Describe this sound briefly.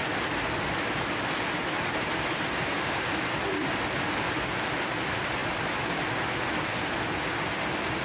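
A steady, even rushing noise that holds unchanged throughout, with a faint click or two.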